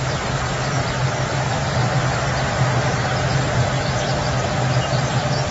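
Outdoor field ambience that comes in sharply just after the start: a steady low hum under a soft hiss, with scattered faint, short, high chirps.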